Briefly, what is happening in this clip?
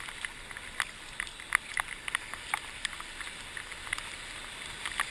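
Sea kayak being paddled, with a steady wash of water and many small drips and splashes from the paddle blades.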